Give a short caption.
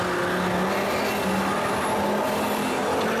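Interior sound of a heavily tuned Volvo 850 T5-R at speed: its turbocharged inline five-cylinder engine climbs and falls in pitch again and again through gear changes and corners, over constant road and wind noise in the cabin.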